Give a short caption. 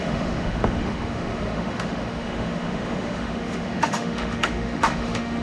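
A steady low mechanical hum.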